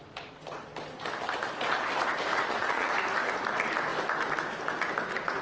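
Audience applauding: a few scattered claps that build about a second in into steady, dense applause, easing slightly near the end.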